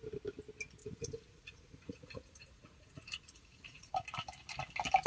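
Beer poured from a can into a pint glass: faint trickling and fizzing with small ticks. It grows louder and brighter in the last second or so as the glass fills.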